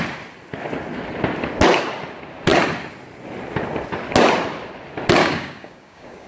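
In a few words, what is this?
fireworks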